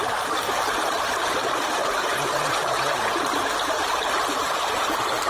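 Steady rush of water flowing in a small stream.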